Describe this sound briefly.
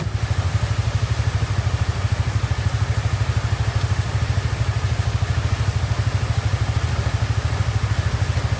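Side-by-side UTV engine idling steadily, a rapid even low pulsing.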